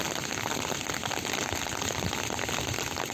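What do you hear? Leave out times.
Steady rain falling: a dense patter of individual drops over an even hiss.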